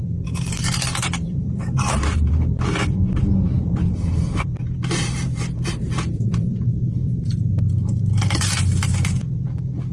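Crunching of a large, crispy piece of chicharrón (fried pork skin) being bitten and chewed, in repeated bursts, the strongest about half a second in and near the end. A steady low hum runs underneath.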